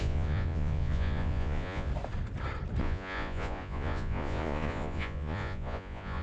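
Wind rumbling on the microphone of a downhill mountain bike at speed, over the clatter of the bike: tyres rolling on loose dirt and stones, with frequent sharp knocks and rattles from the bike over the rough trail.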